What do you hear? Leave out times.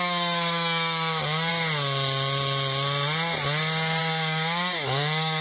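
Two-stroke chainsaw cutting into a teak trunk near full throttle.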